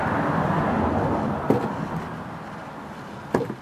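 Rustling as potatoes are handled on loose compost, then a few sharp knocks near the end as potatoes drop into a plastic plant pot.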